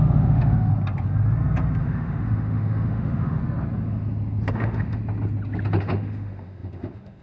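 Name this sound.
SUV engine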